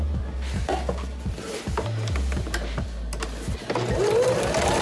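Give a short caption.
Electric domestic sewing machine stitching a seam in short runs: the motor hum stops and restarts a couple of times.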